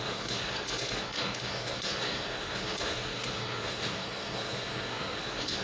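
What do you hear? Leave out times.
Irregular light clicks and taps of small metal screws being handled and set into the holes of a computer optical drive's sheet-metal top cover, coming in scattered clusters.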